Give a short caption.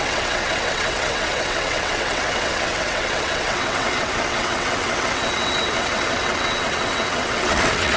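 Fire engine's engine and pump running steadily, with the hiss of a hose stream spraying water.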